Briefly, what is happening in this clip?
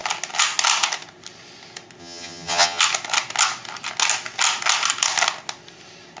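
Plastic Rubik's Cube being twisted by hand, its layers clacking as they turn.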